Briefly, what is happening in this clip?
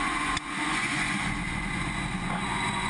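Race car running at track speed, heard from a camera mounted under the car beside the rear wheel: engine note mixed with wind and road noise, its pitch rising and falling with the revs.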